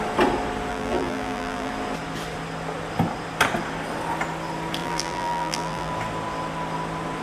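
Steady workshop hum with a few scattered light metallic clicks and knocks from handling tools and tractor parts, the loudest about three seconds in.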